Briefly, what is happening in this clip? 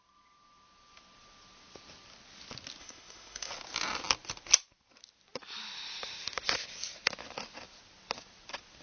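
Handling a Nerf Nitefinder spring-plunger blaster: a few sharp plastic clacks.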